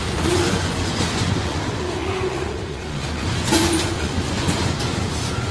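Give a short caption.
Norfolk Southern intermodal train's double-stack container well cars rolling past: a steady rumble of steel wheels on the rails.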